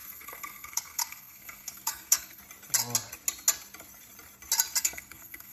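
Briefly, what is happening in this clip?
Wire whisk beating egg yolks with salt and dry mustard in a stainless steel saucepan, the wires clicking and scraping against the pan in a quick, uneven rhythm.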